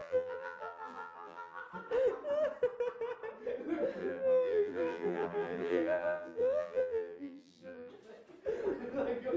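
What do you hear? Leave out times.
People laughing and chuckling in repeated bursts, with a few half-spoken sounds mixed in.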